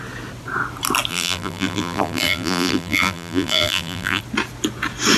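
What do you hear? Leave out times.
Close-up crunchy chewing of chatpate, a spicy Nepali puffed-rice snack.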